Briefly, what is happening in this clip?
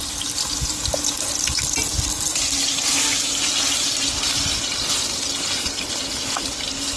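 A wooden spoon clicks and scrapes against an aluminium pot of thick batter.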